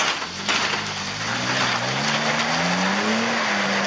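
2009 Toyota Tacoma's engine revving hard under load as the truck climbs a rock ledge, its pitch rising over the first three seconds and then holding. A loud rushing, scrabbling noise from the tires spinning on wet rock starts suddenly just after the start.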